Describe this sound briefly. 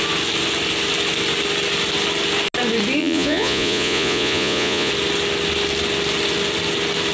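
Chopped vegetables frying in oil in a kadai: a steady sizzle.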